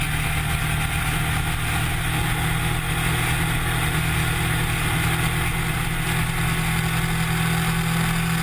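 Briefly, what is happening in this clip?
Kawasaki Ninja sport bike engine running at a steady cruising speed, heard close up from a camera mounted on the bike.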